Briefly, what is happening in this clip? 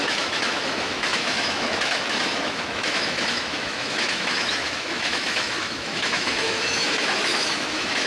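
Freight cars of a CSX train (hoppers, tank cars and boxcars) rolling past close by: a steady rumble with a rapid clickety-clack of wheels over the rail joints. A faint high wheel squeal comes and goes.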